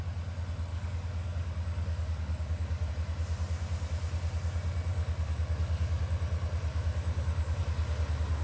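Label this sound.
train horn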